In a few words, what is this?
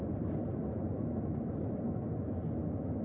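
vehicle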